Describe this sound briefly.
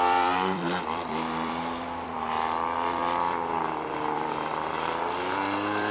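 ZDZ two-stroke gasoline engine and propeller of a 39% Laser Z2300 aerobatic model plane in flight. Its pitch rises and falls again and again through the manoeuvres.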